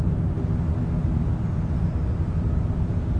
berlin: mergenthalerring - A100 - bauabschnitt 16 / federal motorway 100 - construction section 16: mobile concrete plant
mic in a precast concrete ring, drone of the plant, worker busy with a hose
the motorway will pass through this point
the federal motorway 100 connects now the districts berlin mitte, charlottenburg-wilmersdorf, tempelhof-schöneberg and neukölln. the new section 16 shall link interchange neukölln with treptow and later with friedrichshain (section 17). the widening began in 2013 (originally planned for 2011) and will be finished in 2017.
january 2014